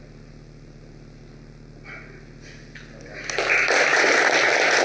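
A quiet stretch with a faint low hum, then audience applause breaks out about three and a half seconds in and keeps going.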